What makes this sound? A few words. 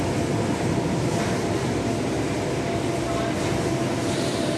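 metro train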